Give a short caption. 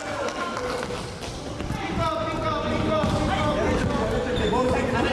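A basketball bouncing as it is dribbled and passed on a wooden gym floor, amid players' voices calling out during play.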